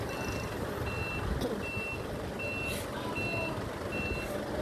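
A vehicle's reversing alarm beeping evenly, about once every three-quarters of a second, over the low rumble of a diesel engine.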